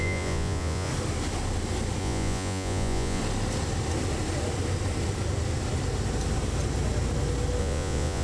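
Detroit Diesel Series 60 engine of a 2002 MCI D4000 coach running under way, heard from the rear seats inside the bus, its low rumble growing in the second half with a faint whine rising in pitch. A short high beep sounds about a third of half a second in.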